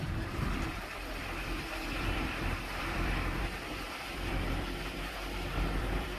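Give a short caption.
Road and engine rumble of a moving vehicle, with wind buffeting the microphone in a loud, uneven low rumble.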